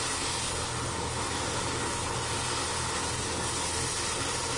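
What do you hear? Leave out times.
Oxy-fuel cutting torch cutting through heavy steel: a loud, steady hiss of the oxygen jet, with sparks and slag blowing out of the cut.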